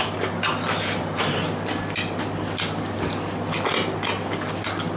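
A person eating mutton curry and fried rice by hand, with quiet chewing and a scattering of small sharp mouth clicks as meat is bitten off the bone.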